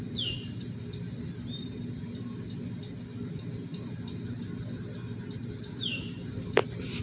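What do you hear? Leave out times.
Small songbird calling.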